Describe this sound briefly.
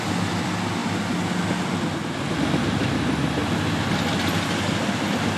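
Caterpillar D8R bulldozers' six-cylinder diesel engines running steadily under load while pushing material, with their steel tracks clattering.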